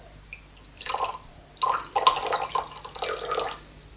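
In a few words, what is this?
pouring liquid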